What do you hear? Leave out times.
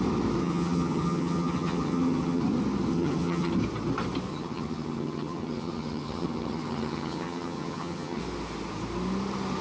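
JCB backhoe loader's diesel engine running under load as the machine drives through floodwater, its revs rising and falling.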